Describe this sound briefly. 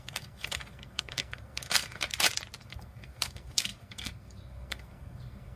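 Plastic parts bag being handled and crinkled.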